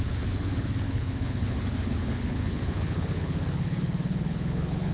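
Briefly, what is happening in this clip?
Kawasaki KVF 750 Brute Force ATV's V-twin engine running steadily at low revs, the pitch rising and falling a little with the throttle while riding.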